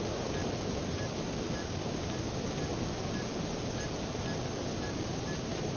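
Steady, even noise of a large exhibition hall's ambience, with no voices standing out. Faint short ticks repeat about one and a half times a second, and a brief thump comes near the end.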